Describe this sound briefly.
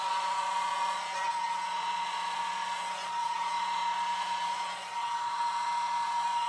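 Tiny handheld electric air blower running steadily, its motor giving a high, even whine.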